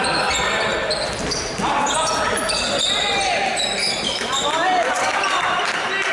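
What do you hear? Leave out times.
A handball bouncing on a sports-hall floor as players dribble, among players' shouted calls and voices that fill the hall.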